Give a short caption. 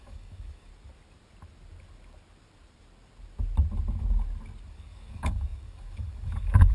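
Sea kayak on open ocean.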